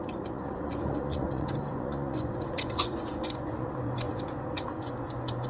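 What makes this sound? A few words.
hand tools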